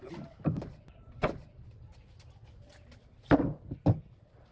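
Lengths of timber knocked and set down on a wooden work table: a series of separate wooden knocks, the loudest two coming close together a little past halfway and another near the end.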